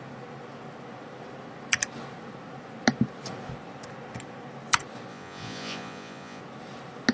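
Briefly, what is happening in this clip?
Typing on a computer keyboard.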